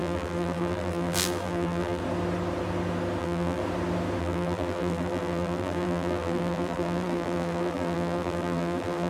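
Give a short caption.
NJ Transit ALP-45DP dual-mode locomotive standing with its diesel engines running, a loud, steady hum with a few steady tones.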